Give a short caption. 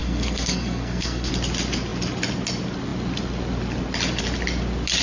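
Silver metal link watch bracelet clinking and clicking as it is handled and worked in the fingers: many small light clicks.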